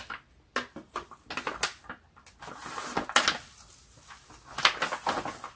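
Protective cover film of a diamond painting canvas being peeled back from the adhesive and handled, giving irregular crackling and rustling.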